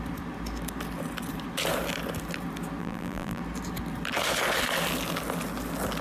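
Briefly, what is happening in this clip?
Fingers and fingernails raking and crushing loose mothball crystals, a gritty crackle with scattered small ticks.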